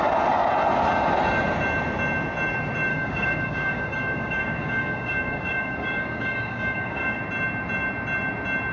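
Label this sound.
light rail train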